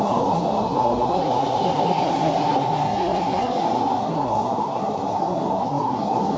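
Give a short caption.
Ocean surf: a steady rushing wash of waves.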